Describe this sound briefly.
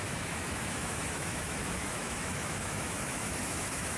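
Glacier-fed waterfall cascading down a rock face: a steady, unbroken rush of water.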